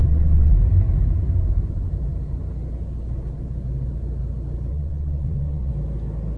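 Low, steady rumble with no other clear sound; it is louder for about the first two seconds, then settles.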